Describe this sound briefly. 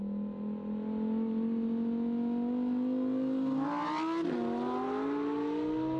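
Supercar engines accelerating hard in a roll race, the note climbing in pitch and dropping back at each upshift several times over.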